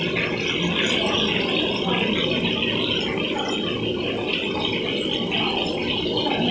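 Chicken seekh kababs shallow-frying in hot oil in a pan: a steady sizzle.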